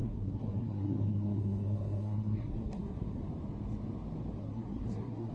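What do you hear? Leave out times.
Road and engine noise of a moving car, heard from inside the cabin: a steady low rumble of tyres and engine.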